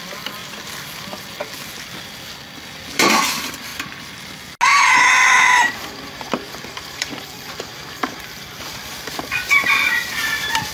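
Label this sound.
rooster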